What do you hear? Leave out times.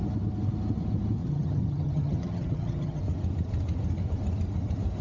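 Harley-Davidson motorcycle's V-twin engine running steadily as the bike is ridden at low speed, with a deep, even firing pulse.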